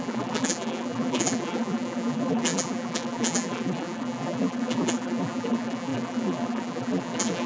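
About eight sharp, irregularly spaced clicks from a computer mouse and keyboard, over a steady low hum.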